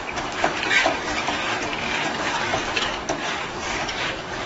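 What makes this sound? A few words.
winch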